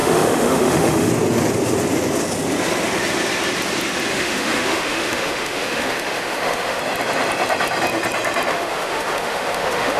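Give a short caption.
A freight train carrying intermodal containers approaches and rolls past.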